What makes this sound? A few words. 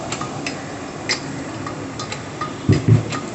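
kettle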